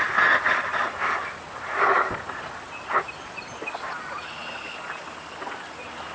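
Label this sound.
water splashing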